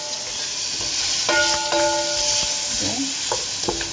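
Sliced onions, ginger and spices sizzling in ghee in a metal pot while a wooden spatula stirs them, knocking against the pot about four times; each knock leaves a short ringing tone over the steady frying hiss.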